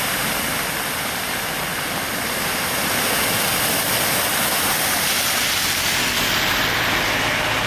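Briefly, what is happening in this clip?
Car tyres ploughing through shallow floodwater on a road.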